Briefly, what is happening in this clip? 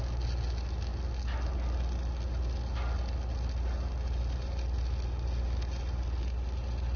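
Stick-welding arc from a 1/8-inch Lincoln Excalibur 7018 rod at about 126 amps, crackling and sizzling steadily as a bead is run on a steel angle clip. A steady low hum runs underneath.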